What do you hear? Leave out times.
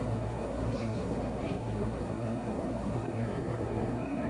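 Steady hum of a JR East E233 series electric train standing at a station, heard inside the driver's cab.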